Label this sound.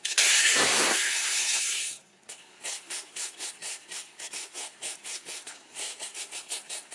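cut-off saw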